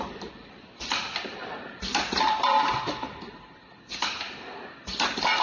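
Rotary-table cosmetic cream filling and capping machine running: sharp mechanical clicks and clatters in clusters about a second apart, the loudest coming about every three seconds as the table steps round, with small glass bottles clinking in their pucks.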